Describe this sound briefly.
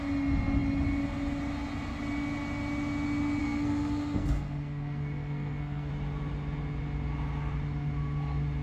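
An engine runs steadily with a constant low hum.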